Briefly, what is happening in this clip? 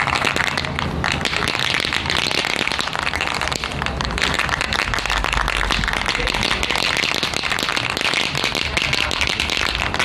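High-temperature aerosol spray paint can hissing as it is sprayed onto a motorcycle exhaust, with a dense crackle throughout.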